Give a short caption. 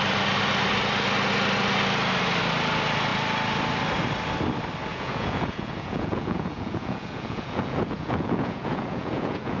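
Kubota T1560 riding lawn mower's engine running steadily as it drives.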